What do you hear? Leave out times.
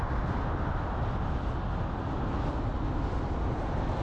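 Car driving: a steady rush of road and engine noise, swelling briefly a few times.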